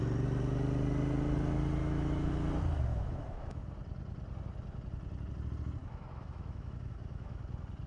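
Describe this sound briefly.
Royal Enfield Interceptor 650's parallel-twin engine accelerating through the gears.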